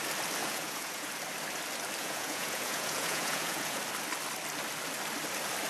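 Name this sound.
stream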